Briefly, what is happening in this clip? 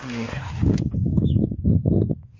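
Shallow river water sloshing and splashing close to the microphone, with clicking and rustling handling noise.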